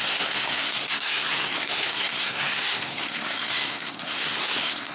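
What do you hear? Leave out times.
Plastic instant-noodle wrappers crinkling and dry Indomie noodle blocks being crushed and broken into a pan, a dense crackling.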